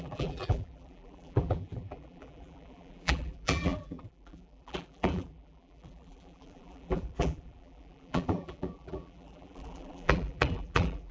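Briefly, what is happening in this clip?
Hammer blows on a chisel driven into the cut seam of an aluminum NP241C transfer case to split it apart: a handful of scattered strikes.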